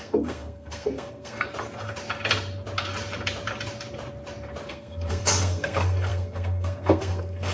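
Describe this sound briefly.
Hand work inside a steel ute tailgate: scattered small metallic clicks and knocks of tools and parts as the latch brackets are worked on, over a steady faint hum.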